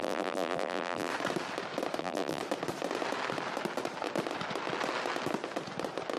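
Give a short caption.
Fireworks display: a dense, continuous crackle of many rapid, irregular pops and bangs.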